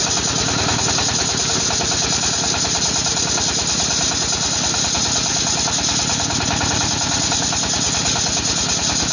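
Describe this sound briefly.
Portable circular sawmill driven by a single-cylinder diesel engine, running steadily while its blade rips a large teak beam. A high cutting hiss rides over the engine's rapid firing, swelling several times as the log is pushed through.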